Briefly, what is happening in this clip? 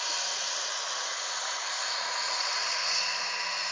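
Large electric scale model helicopter, a Vario SA-341/342 Gazelle with a 2.36 m main rotor, flying: a steady whine and hiss from the electric motor and rotor blades.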